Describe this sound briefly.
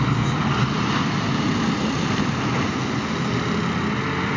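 Fire engine driving past: its diesel engine running and its tyres hissing on the road.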